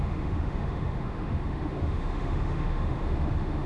Arnulfspl., Regensburg, Deutschland - Mittagsstimmung am Arnulfsplatz
Stimmen, Strassengeräusche. Aufnahme aus dem Fenster eines Apartments im 4. Stock am Arnulfsplatz.
Regensburg, Germany, 31 May 2019, 16:22